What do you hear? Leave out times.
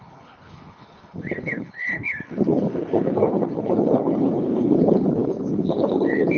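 Common blackbird singing.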